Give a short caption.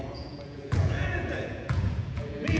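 A basketball bouncing repeatedly on a wooden gym floor during a pickup game, mixed with players' voices calling out across the court.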